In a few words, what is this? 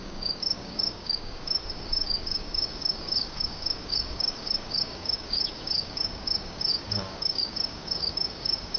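insect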